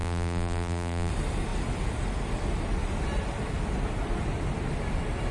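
Steady outdoor traffic rumble: a constant, even noise heaviest in the low end, with no single vehicle or event standing out.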